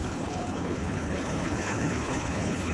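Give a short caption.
Passenger coaches of a steam-hauled train running past at speed: a loud, steady rush and rumble of wheels on the rails.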